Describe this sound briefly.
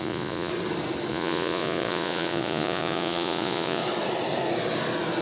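Gas torch flame burning with a steady roar as it heats a flanged copper boiler plate to anneal it, softening copper that has work-hardened during flanging.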